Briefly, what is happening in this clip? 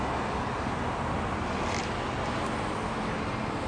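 Steady rushing rumble of motor-vehicle noise, with a few faint clicks.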